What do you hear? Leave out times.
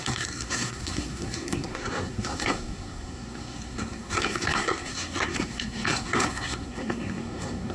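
Plastic cling wrap crinkling and crackling as it is stretched tightly over a glass bowl and pressed around the rim, with occasional sharper clicks.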